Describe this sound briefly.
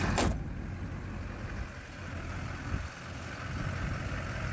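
2001 GMC Sierra 2500HD's V8 engine running loud and close under the open hood.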